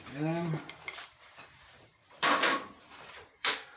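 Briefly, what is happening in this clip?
Cable plugs and leads clattering and knocking as welding cables are handled at a DEKO 200 inverter welding machine.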